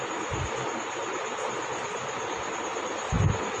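Steady background hiss with two soft low thumps, one about half a second in and one near the end, as a hand moves on a notebook during writing with a pen.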